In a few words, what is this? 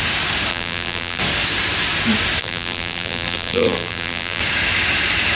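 outdoor ambience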